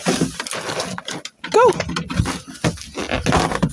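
Irregular light knocks and rustling handling noise, with one short spoken command, "go", a little before the middle.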